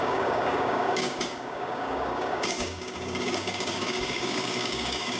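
Small benchtop wood lathe running, with its motor hum under the rough, chattering noise of a hand-held turning tool cutting a spinning square-edged wood block. A few sharper knocks come about a second in and again near three seconds.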